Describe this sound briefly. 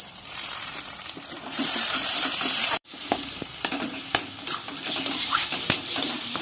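Onion and spice masala with potato pieces frying and sizzling in oil in a kadai, while a spatula stirs and scrapes against the pan. The sizzle breaks off abruptly a few times and grows louder after the breaks.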